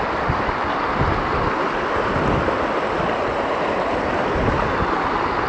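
Mountain river rushing steadily over rocks, heard close by, a continuous even roar of water.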